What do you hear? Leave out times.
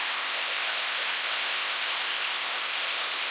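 Waterfall cascading down a steep rock face: a steady, even rush of falling water.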